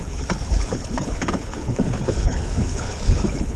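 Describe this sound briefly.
Wind buffeting the microphone in uneven gusts, with a few light clicks and knocks from handling the fishing rod and reel.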